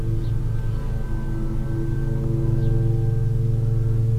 merkholtz, saint-barhelemy church, bells
At the church on a early summer saturday afternoon. The bells of the Saint- Barhelemy church and the sonorous sound of a lawnmower.
Merkholtz, Kirche Sankt Barthelemy, Glocken
Bei der Kirche an einem frühen Samstag Nachmittag im Sommer. Die Glocken der Sankt-Barthelemy-Kirche und der sonore Ton eines Rasenmähers.
Merkholtz, église, cloches
L’église, un samedi après-midi au début de l’été. Les cloches de l’église Saint-Barthélemy et le bruit intense d’une tondeuse à gazon.
Project - Klangraum Our - topographic field recordings, sound objects and social ambiences